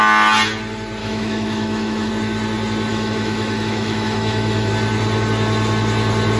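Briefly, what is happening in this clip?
Woodworking planer running, its cutter block taking a light first pass along the face of a wooden snooker cushion rail to show up high and low spots.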